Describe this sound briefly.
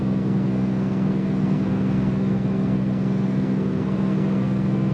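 Cabin drone of a 1977 Cessna U206G floatplane's six-cylinder piston engine and propeller in flight after takeoff: a loud, steady hum made of a stack of low tones.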